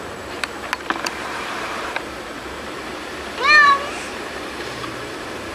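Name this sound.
cat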